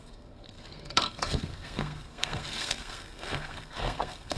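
Seafood and chive pancake batter being stirred by hand in a bowl. From about a second in, the utensil clicks and scrapes irregularly against the bowl.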